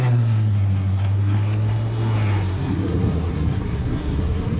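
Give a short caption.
Off-road buggy's engine running under load, its pitch rising and falling with the throttle as the buggy crawls up and over rock, with a couple of sharp knocks from the chassis.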